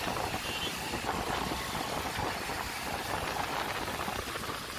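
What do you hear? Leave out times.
Riding noise recorded on a moving motorcycle.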